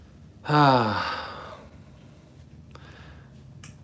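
A person's voiced sigh, falling in pitch, about a second in.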